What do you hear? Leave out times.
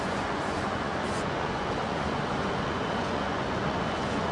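E5 Hayabusa and E6 Komachi shinkansen sets splitting at a platform as the Komachi draws away: steady running noise of the trains with a low electrical hum and a faint high whine.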